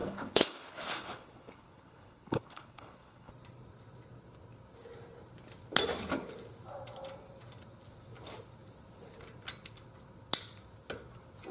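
Light, irregular metal clicks and clinks of hand tools working a new cotter pin through the castellated axle nut on the front hub, with a few sharper knocks scattered through.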